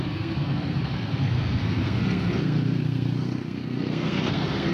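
Dense road traffic: many motorcycles and scooters passing close by, their small engines running together in a continuous hum, with a car going past among them.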